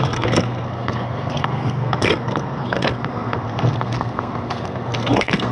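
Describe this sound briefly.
A few light knocks and scrapes.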